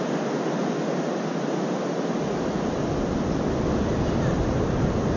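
Ocean surf breaking on a beach, a steady wash of noise, with wind rumbling on the microphone from about two seconds in.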